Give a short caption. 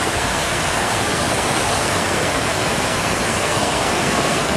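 Ocean surf breaking along the shore: a steady, unbroken rush of waves.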